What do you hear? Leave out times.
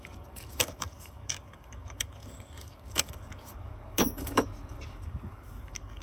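Sharp metallic clicks and knocks of a Volvo VNL ignition lock cylinder housing and switch being worked into place by hand, about six in all.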